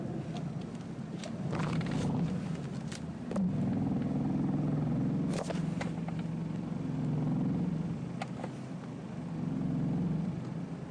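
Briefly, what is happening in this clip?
BMW E46 318i's M43 1.9-litre four-cylinder engine idling roughly, heard from inside the cabin.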